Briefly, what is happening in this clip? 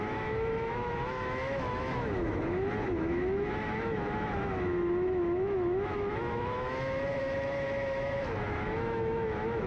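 Onboard micro sprint car's motorcycle-based engine running at moderate revs on slow laps around the dirt track, the pitch rising and falling repeatedly with quick wavering throttle blips.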